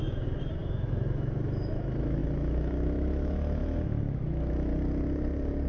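Royal Enfield Hunter 350's single-cylinder engine running steadily while the bike rides along, its note rising and falling a little with the throttle.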